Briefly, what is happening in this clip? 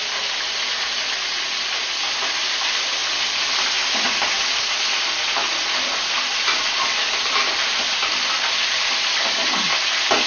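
Food frying in hot oil in a pan, a steady sizzle with a few light knocks of a utensil against the pan.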